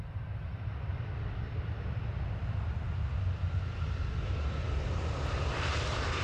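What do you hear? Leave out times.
Airbus Beluga XL's Rolls-Royce Trent 700 turbofans after touchdown on a wet runway.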